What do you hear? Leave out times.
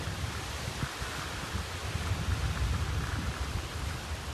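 Heavy rain pouring down in a steady, dense hiss.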